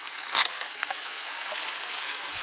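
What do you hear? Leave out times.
Small forest creek babbling and trickling steadily, with a few sharp clicks now and then.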